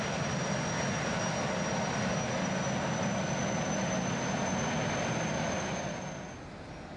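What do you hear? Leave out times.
Boeing 929 Jetfoil's gas turbines running with a steady jet-like whine and a thin high tone as the boat moves off across the harbour.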